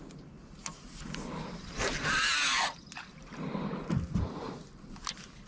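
Handling noise from fishing in a small boat: a sharp click about a second in, a hissing rush lasting about a second near the middle, which is the loudest sound, and another sharp click near the end.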